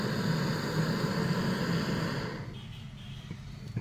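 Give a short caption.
Twin-hose gas brazing torch flame hissing steadily while it heats a copper pipe joint.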